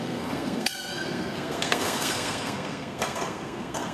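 Elevator doors sliding open on their track with a mechanical rattle and scattered clicks. A short high ringing tone sounds about a second in.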